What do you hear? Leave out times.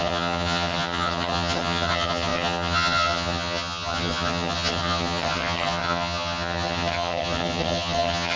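Spectators shouting and calling out as a pack of cyclocross riders passes close by on a dirt track. Under the voices run the noise of bicycle tyres on dirt and scattered sharp clicks from chains and gears.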